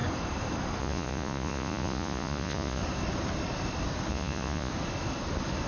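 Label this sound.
waterfall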